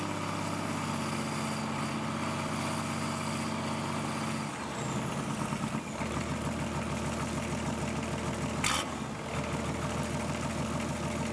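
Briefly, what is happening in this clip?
VM/BMW D190 marine diesel running unevenly on its first start after a rebuild, its speed shifting several times, with cooling water splashing out of the wet exhaust hose. The poor running comes from a leaking shaft seal at the front of the injection pump, which the owner blames for it.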